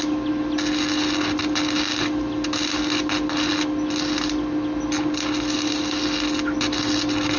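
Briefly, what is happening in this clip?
Stick-welding arc on a rotary tiller's blade rotor, crackling and sputtering with short breaks, over a steady hum from the welding machine.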